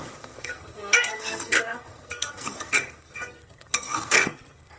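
Metal spoon stirring and scraping tomatoes, green chillies and spices in a metal pot, with several irregular scraping strokes, while the masala sizzles in oil as it is fried. The stirring gets quieter near the end.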